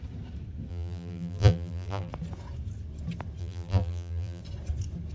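A PVC threaded fitting being screwed by hand onto a threaded HDPE pipe: about five short, sharp plastic clicks, the loudest about one and a half seconds in, over a low background.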